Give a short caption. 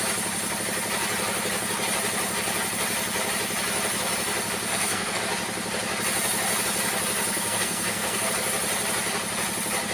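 Sawmill band saw and its drive machinery running steadily as wooden slabs are fed through it, a continuous loud mechanical drone.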